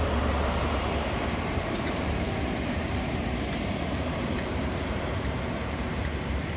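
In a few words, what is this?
diesel locomotive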